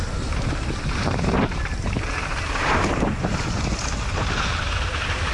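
Wind buffeting the microphone with a loud, steady rushing noise, as heard from a camera on a mountain bike riding downhill at speed.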